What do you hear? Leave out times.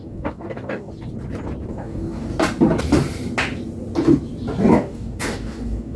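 Electrical cable being wound by hand around a coil on a wooden workbench: irregular knocks and scrapes of the coil and cable against the bench.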